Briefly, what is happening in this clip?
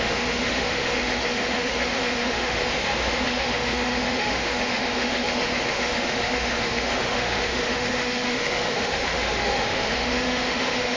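Band sawmill running steadily, a constant even machine hum with a few held tones and no let-up, while teak is milled on it.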